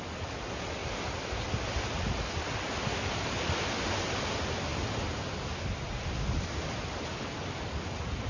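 Waves washing against the shore in a steady hiss, swelling around the middle, with wind gusting on the microphone in a low, uneven rumble.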